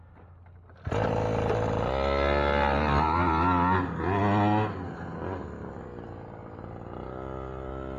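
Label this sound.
RC truck engine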